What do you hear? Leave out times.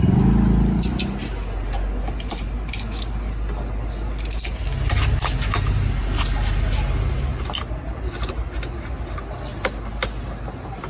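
Scattered clicks, taps and light rattles of metal and plastic as a Honda Wave's handlebar mirror is unscrewed and its handlebar cover and wiring are taken apart by hand. A low rumble comes and goes underneath.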